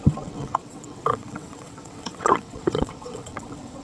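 Underwater water noise picked up through a waterproof camera housing, with scattered sharp clicks and two short, louder bursts, one about a second in and one in the middle.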